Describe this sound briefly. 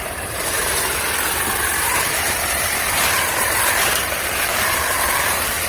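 Hedge trimmer running as it cuts through weeds and vines.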